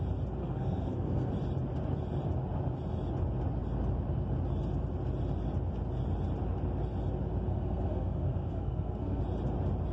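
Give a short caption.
A truck's diesel engine runs steadily with tyre and road noise, heard from inside the cab while cruising on the highway.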